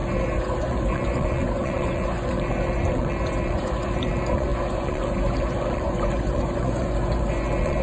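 Aquarium water trickling steadily, with a steady low hum underneath, typical of a running tank filter.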